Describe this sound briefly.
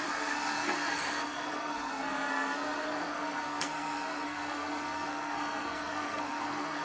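Hydraulic pump of a radio-controlled HMK 490 scale excavator running steadily with a constant whine as the grapple and boom work.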